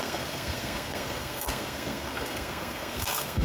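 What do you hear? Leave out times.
A dog gnawing a dried pig ear: scattered sharp cracks and clicks of teeth on the hard chew.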